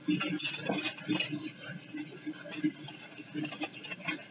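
Light clinks and knocks of a Hawkins pressure cooker lid being handled while a new rubber gasket is seated in its rim, the sharpest clatter about half a second to a second in.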